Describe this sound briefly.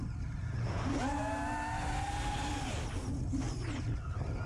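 Brushless motors and propellers of an FPV racing quadcopter (EMAX RS2306 2400kv) heard through its onboard camera: a buzzing whine that rises and falls with throttle, in two long surges with a dip between. Wind rumble on the microphone runs underneath.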